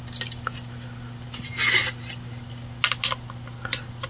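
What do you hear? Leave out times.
Small screwdriver backing screws out of a sheet-metal hard-drive caddy: faint scattered ticks and clicks.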